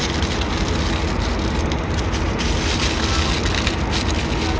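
Aluminium foil crinkling as it is pressed and folded around a whole fish, over a steady low rumble.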